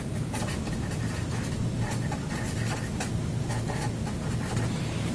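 Felt-tip marker writing on paper: a run of faint, short strokes as words are written out.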